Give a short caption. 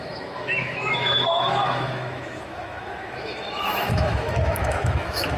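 Large-hall background at a wrestling match.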